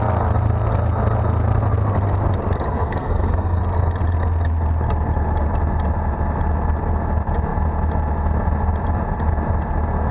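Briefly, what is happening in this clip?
Single-engine light aircraft's engine and propeller running at taxi power, heard from inside the cockpit as a steady drone.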